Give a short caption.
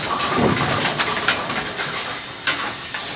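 Kegel Pin Shine bowling-pin cleaning machine running with a steady hiss, with irregular rubbing and knocks throughout as bowling pins are handled and wiped with a rag.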